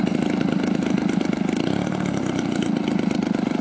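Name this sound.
model airplane engine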